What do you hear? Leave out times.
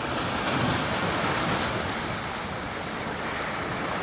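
Sea waves washing against a rocky shoreline, with wind blowing across the microphone.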